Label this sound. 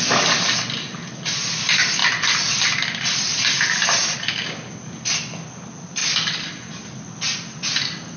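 spray paint can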